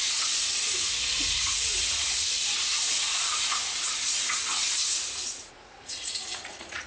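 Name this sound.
frying pan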